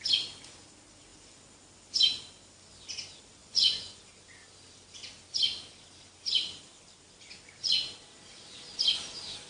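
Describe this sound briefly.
House sparrows chirping.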